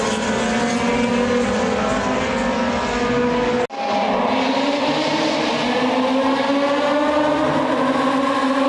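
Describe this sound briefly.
A pack of open-wheel single-seater racing cars with several engines running at once, their pitches rising together as the field accelerates along the straight.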